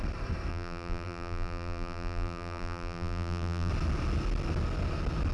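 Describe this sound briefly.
Adventure motorcycle engine running at road speed, its note rising and falling a little with the throttle through the curves, under a steady rush of wind noise.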